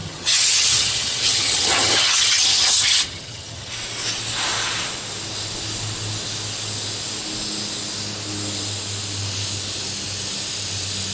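Compressed air from an air-compressor hose hissing loudly for about three seconds while it is fitted to a submerged AC condenser to pressure-test it for leaks, then a fainter steady hiss.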